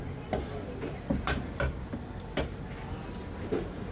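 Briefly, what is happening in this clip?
Heavy cleaver chopping roast meat on a wooden chopping block.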